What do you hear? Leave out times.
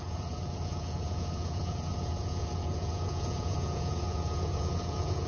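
Norfolk Southern diesel freight locomotive running under power alongside a pacing vehicle: a steady low engine drone with steady whining tones, growing slowly louder.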